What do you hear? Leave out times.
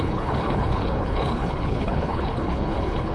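Motorcycle riding steadily along a road: an even rumble of engine, tyre and wind noise.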